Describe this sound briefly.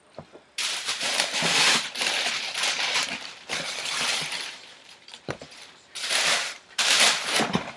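White tissue paper in a cardboard shoebox rustling and crinkling in several bursts as a sneaker is pulled out of it.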